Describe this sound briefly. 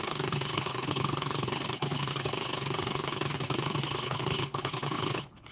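The motors of a robot's two-stage chain-driven linear lift are running as it raises.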